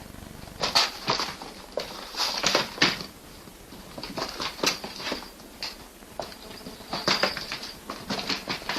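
Kittens' paws scrabbling and pattering on the cardboard floor of a box and rustling paper, in irregular runs of scratching that start about half a second in.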